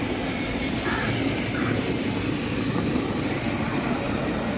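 Battery-powered ride-on toy car driving over stone tiles: a steady running sound from its electric motors and the rumble of its hard plastic wheels rolling on the tiles.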